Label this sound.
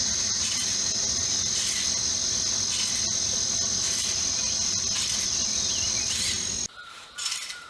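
insects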